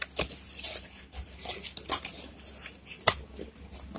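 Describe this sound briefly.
Folded paper flaps being opened by hand.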